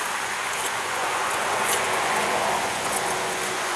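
Steady rushing of a small stream or cascade of water, an even hiss without pitch.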